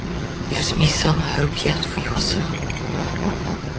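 Hushed, whispery speech for about two seconds, starting about a second in.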